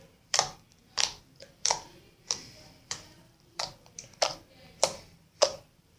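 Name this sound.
slime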